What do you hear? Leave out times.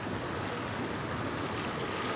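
Choppy, wind-driven lake water splashing and lapping against floating docks and boat hulls: a steady rushing, spattering noise.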